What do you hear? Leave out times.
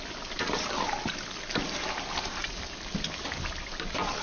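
Onions and tomatoes sizzling in oil in a large metal pot over a wood fire while being stirred with a wooden spoon: wet sizzling and squelching, with the spoon knocking and scraping against the pot every so often.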